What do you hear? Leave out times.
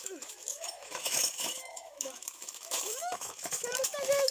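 A child handling a small cardboard toy box, with taps, knocks and rustles, mixed with short bits of a child's voice.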